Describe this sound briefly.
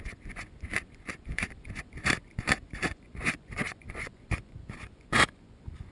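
A cat licking close to the microphone.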